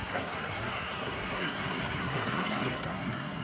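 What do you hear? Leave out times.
Ford E-450 Super Duty bus engine idling steadily, warm after running for over an hour.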